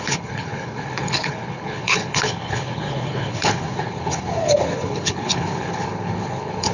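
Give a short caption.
Metal tines of a small hand cultivator scraping and clicking through loose potting soil in irregular short strokes, as the topsoil around the plant's roots is gently loosened.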